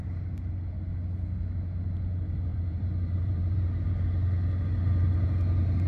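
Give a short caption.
Vossloh G 1000 BB diesel-hydraulic locomotive hauling tank wagons approaches.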